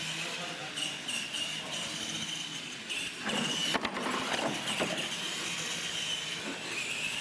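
Radio-controlled electric monster trucks racing on a concrete floor, their motors and gearing giving a high whine that wavers in pitch with throttle. There is a sharp knock about three and a half seconds in.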